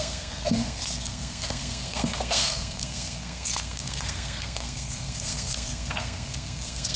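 Pages of a book being leafed through and turned, with scattered faint paper rustles and a few soft clicks of handling, over a steady low hum.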